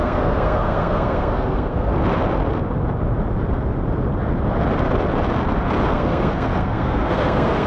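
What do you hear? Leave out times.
Wind rushing over an action camera's microphone during a tandem paraglider flight, a steady loud buffeting that rises and falls with the gusts.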